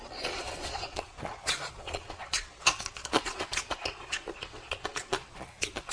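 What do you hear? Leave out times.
Fingers tearing fried brinjal (eggplant) slices and working them into rice on a plate.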